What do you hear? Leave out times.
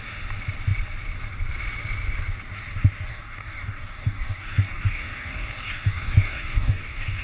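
Wind rumbling and buffeting on the camera microphone during a fast downhill run, over a steady hiss of sliding on packed, groomed snow that swells and fades with the turns.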